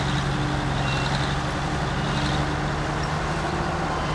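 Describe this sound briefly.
Diesel engine of heavy earthmoving machinery running steadily.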